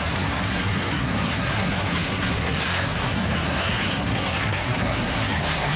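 Strong wind buffeting the microphone in a steady, heavy low rumble, over a freight train running past.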